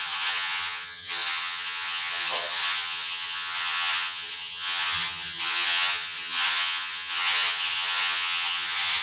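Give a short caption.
Spice-coated cauliflower florets sizzling steadily in oil on a flat iron griddle, with a metal spatula repeatedly scraping the pan and pressing the pieces as they are turned. The pieces are pressed flat to drive out their remaining moisture.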